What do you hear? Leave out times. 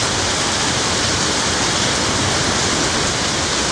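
Steady rain with low rolls of thunder.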